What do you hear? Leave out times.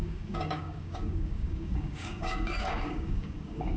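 Light metallic clinks and taps as a tape measure and a metal speed square are handled against a length of sheet-steel trim.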